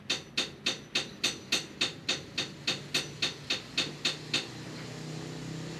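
A quick, even run of sharp knocks, about three to four a second, stops about four and a half seconds in. A low steady hum follows.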